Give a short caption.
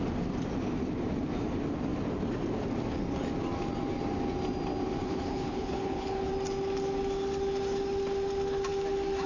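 Cabin noise of an Airbus A340-600, with four Rolls-Royce Trent 500 engines, rolling out along the runway after landing: a steady rumble of engines and wheels.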